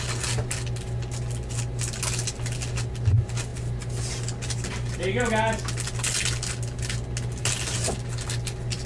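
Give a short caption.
Foil trading-card pack wrappers being torn open and cards shuffled by hand: a string of short crinkles and rustles.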